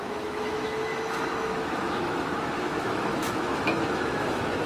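Tram rolling slowly past at close range on curved track, a steady running noise of wheels on rail that grows louder as it nears, with a faint steady whine in the first couple of seconds.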